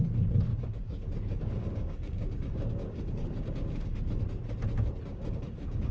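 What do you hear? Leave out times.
Wind rumbling on the microphone over a steady motor hum with a few faint held tones.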